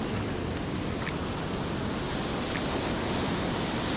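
Ocean surf washing steadily onto the beach, with wind buffeting the microphone.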